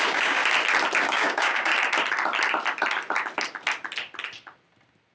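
Audience clapping, dense and loud, thinning out and stopping about four and a half seconds in.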